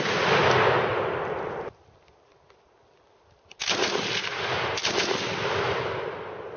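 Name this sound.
machine gun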